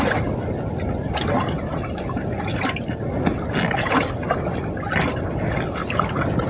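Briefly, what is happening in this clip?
Wind buffeting the microphone and choppy lake water lapping and slapping against the hull of a bass boat, with a few sharper knocks.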